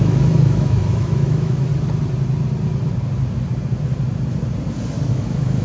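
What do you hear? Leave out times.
Steady low motor hum over outdoor background noise.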